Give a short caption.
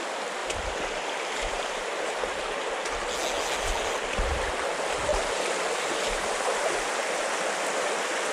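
Shallow, stony river rushing steadily over a riffle of rocks and gravel: a constant even wash of water.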